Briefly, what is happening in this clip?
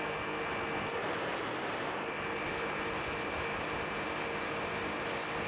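Kawasaki Ninja 250 parallel-twin engine running while riding.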